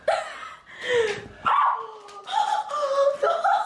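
A girl laughing in several bursts.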